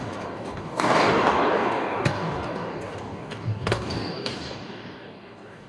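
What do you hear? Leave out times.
A doubles badminton rally.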